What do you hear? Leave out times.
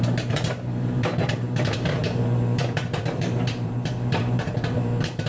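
Frigidaire FFCM1134LS countertop microwave running with a steady hum while a bag of microwave popcorn cooks inside.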